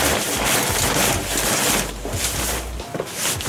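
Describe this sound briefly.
Nylon-type bicycle cover fabric rustling and crinkling as it is pulled and settled over a bicycle, with intermittent wind rumble on the microphone.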